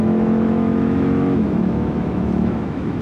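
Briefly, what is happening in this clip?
The 6.4-litre HEMI V8 of a 2014 Ram 2500 under full-throttle acceleration, heard from inside the cab. The revs climb steadily through the gears.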